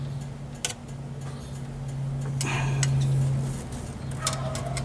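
A few light clicks and a brief rubbing as a hand works cornstarch in between an alternator's drive belt and its pulley, over a steady low hum.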